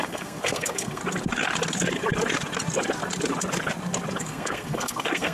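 Manual sheet-metal brake folding a strip of stainless sheet: the clamp and bending leaf clank and click as the leaf is swung up, with two sharp metal knocks about one and a half and two and a half seconds in.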